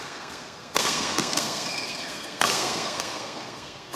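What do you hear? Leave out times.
Badminton racket striking shuttlecocks in a steady drill rhythm.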